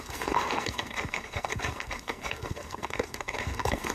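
Scattered small clicks, knocks and rubbing as a vintage Topcon camera is worked by hand against its stuck, sticky carrying case, with the sharpest knock about half a second in.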